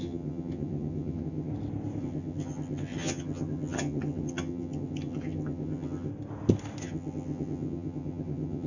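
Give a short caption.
Kitchen handling noises over a steady low hum.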